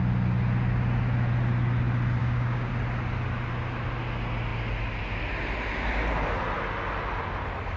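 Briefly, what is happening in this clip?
A line of cars passing on a wet road: steady tyre noise and engine hum.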